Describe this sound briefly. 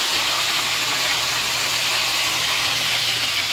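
Snapper pieces sizzling and crackling as they fry in hot oil in a frying pan, turned down low to fry slowly.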